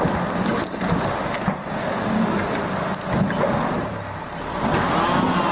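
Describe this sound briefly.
Diesel engine of a crawler logging skidder pulling a load of birch logs, its pitch wavering up and down.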